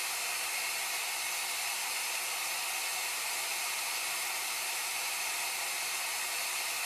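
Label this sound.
hair dryer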